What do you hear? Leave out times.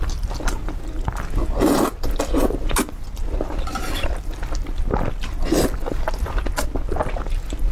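Close-miked eating sounds: wet chewing of braised pork and glass noodles.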